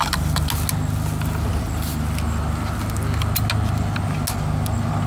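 Several short, sharp metallic clicks as a pellet is loaded into a Seneca Eagle Claw air rifle and its action is worked, with the loudest click near the end. A steady low hum runs underneath.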